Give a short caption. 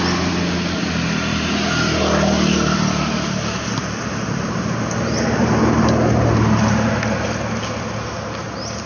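Road traffic passing by.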